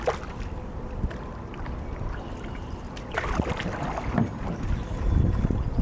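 Canoe being paddled: paddle strokes and water sounds, with a few short knocks and splashes around half a second in and again around three and a half seconds in, over low wind rumble on the microphone.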